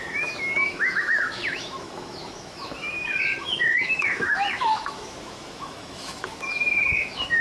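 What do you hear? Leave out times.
Wild birds chirping and calling.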